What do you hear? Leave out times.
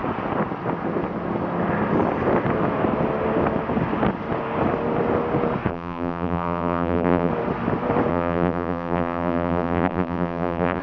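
A car engine running under steady road and wind noise, heard from inside a moving car at highway speed. The engine note drifts slowly up and down, with wind buffeting on the microphone and occasional short knocks.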